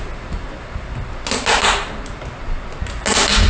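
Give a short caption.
Light, scattered clicks of a computer keyboard and mouse.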